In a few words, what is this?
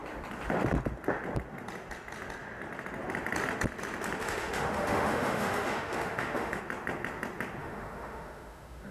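paintball marker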